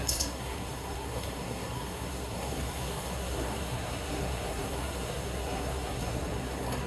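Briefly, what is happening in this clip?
Loud, steady drone of running engine-room machinery, the diesel generators and auxiliaries of a ship, with a constant low hum.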